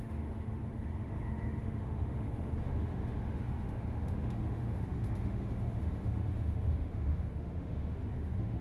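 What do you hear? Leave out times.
Scania N94UD double-decker bus running at speed, heard from inside the saloon: a steady low engine rumble with a held drone and road noise.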